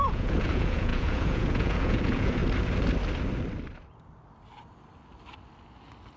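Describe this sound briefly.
Wind buffeting an action camera's microphone, with the tyre rumble of a mountain bike ridden fast along a trail.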